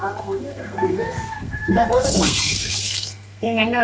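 Water poured from a steel tumbler into an aluminium pressure cooker over rice, a splashing pour lasting about a second midway through.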